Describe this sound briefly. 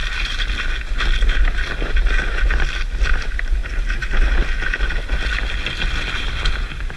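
Mountain bike riding downhill over a snowy trail, heard from a helmet-mounted camera: a steady low wind rumble on the microphone under the hiss and rattle of the bike and tyres, with a few louder knocks.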